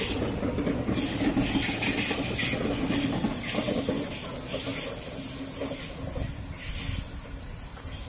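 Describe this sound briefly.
A Sydney Trains double-deck electric train pulls out and passes close by. Its motors whine, rising in pitch.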